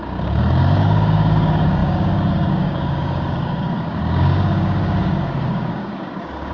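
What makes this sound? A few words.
tractor engine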